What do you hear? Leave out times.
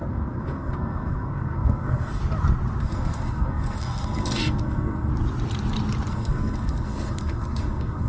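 Steady low rumble of wind buffeting the microphone on an open boat, with a few brief clicks and handling knocks.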